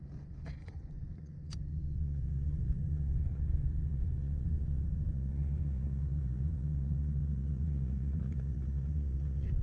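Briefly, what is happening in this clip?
Wind buffeting the microphone.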